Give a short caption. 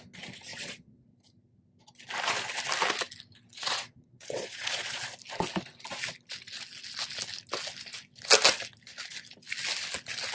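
Utility knife slicing through packing tape and cardboard on a shipping box, with tape tearing and cardboard flaps scraping open in irregular bursts.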